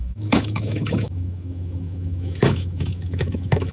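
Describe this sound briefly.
Scattered sharp taps and clicks of a small brush being handled against a jar and the shoe, with soft scraping and scrubbing between them; the background hum changes abruptly several times where the clips are cut together.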